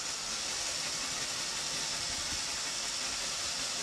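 Cordless drill running steadily, slowly boring a pilot hole through drywall with a very small bit.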